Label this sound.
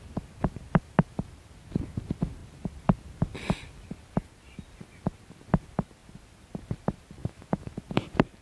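footsteps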